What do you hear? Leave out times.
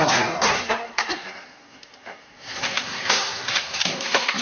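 A run of heavy thumps and crashes as office equipment is smashed, a keyboard beaten against a computer monitor.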